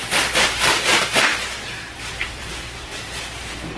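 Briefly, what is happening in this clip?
Plastic kitchen trash bags rustling and crinkling as they are handled, a fresh bag shaken open and fitted into a step trash can.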